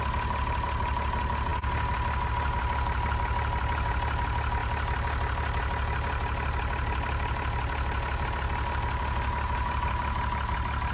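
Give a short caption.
Perkins 6354 six-cylinder diesel idling steadily and evenly, with a steady high whine running through it; it runs smoothly after more than 20 years unused.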